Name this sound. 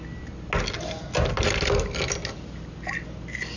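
ice chunks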